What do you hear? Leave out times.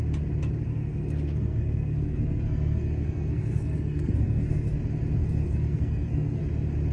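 Heavy diesel wrecker (Century 5230) engine running steadily.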